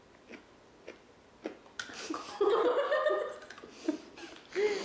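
A young woman bursting into giggling laughter about two seconds in, lasting a second or so, with a second short laugh near the end. Before it come a few faint crunches of a hard, crunchy biscuit being bitten and chewed.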